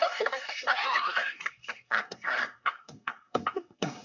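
A group of people laughing hard together: overlapping laughter at first, breaking after about a second and a half into short, breathy bursts of laughter.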